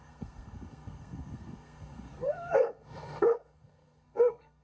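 Alaskan malamute barking: a rising, whine-like note runs into a deep woof about two and a half seconds in, followed by two more woofs, the last a second later. Low scuffling comes before the barks.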